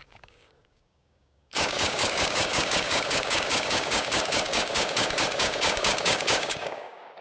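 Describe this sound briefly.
IWI Galil Ace II pistol in 7.62x39 fired in a rapid semi-automatic magazine dump.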